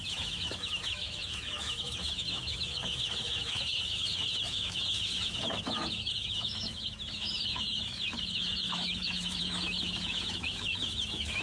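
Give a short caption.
A flock of young chicks peeping continuously: a dense chorus of many overlapping short, high cheeps.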